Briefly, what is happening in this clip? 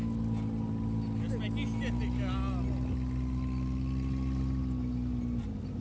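Dune buggy engine running under load while driving over desert sand, heard from the seat.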